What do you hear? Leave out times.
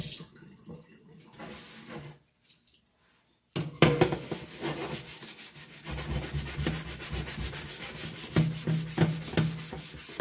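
SOS steel-wool soap pad scrubbing a wet metal baking sheet in a stainless steel sink, working off baked-on grime softened by oven cleaner: rough, rapid back-and-forth scraping in long stretches, broken off abruptly a few times.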